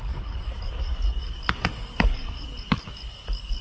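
Aerial firework shells going off: four sharp reports between about halfway and three-quarters of the way through, over a low rolling rumble. A steady insect trill runs behind them.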